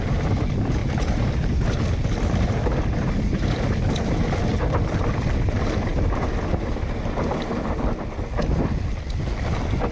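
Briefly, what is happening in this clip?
Wind buffeting the microphone, a steady loud rush heaviest in the low end.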